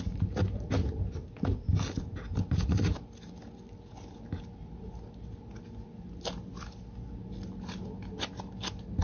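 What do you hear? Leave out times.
Sticky white slime being kneaded, pressed and pulled by hand, making irregular wet clicks and pops.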